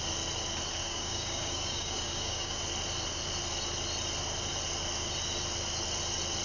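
Steady night chorus of crickets and other insects, over a low, even hum that fits an idling vehicle engine.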